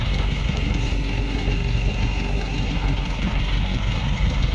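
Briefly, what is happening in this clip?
A heavy engine idling steadily, a constant low drone with no change in pitch or level.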